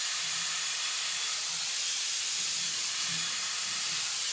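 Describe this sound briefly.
Dyson Airwrap hair styler blowing a steady rush of hot air on its medium heat setting through the smoothing brush attachment.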